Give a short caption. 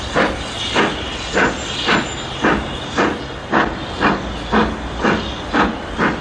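Steam locomotive pulling away with a passenger train, its exhaust chuffing in a steady beat over a hiss of steam.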